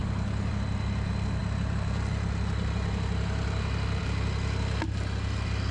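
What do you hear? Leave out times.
A wood chipper's engine running steadily, a low, even drone.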